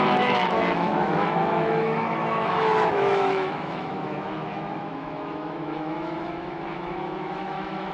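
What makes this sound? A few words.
race car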